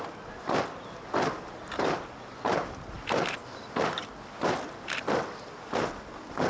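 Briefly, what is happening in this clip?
Marching feet of a ceremonial troop stamping in unison in parade step.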